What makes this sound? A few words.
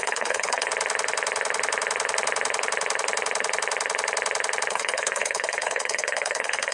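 compressed-air motor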